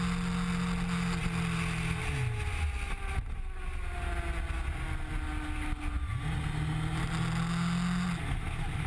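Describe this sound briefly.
Kawasaki Ninja sport bike engine under way, heard with wind and road rush.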